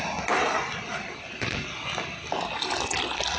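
Metal ladle clinking against the side of a pot of boiling milk as it is stirred: a handful of sharp, separate clinks, the clearest about half a second and one and a half seconds in.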